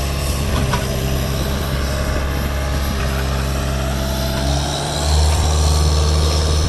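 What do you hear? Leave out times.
An engine running steadily at constant speed, its hum stepping to a slightly different pitch a few times.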